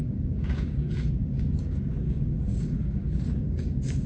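Soft paper rustles and light scrapes, a few scattered short ones, as a paper archival four-flap envelope is folded and creased around a glass plate negative, over a steady low room hum.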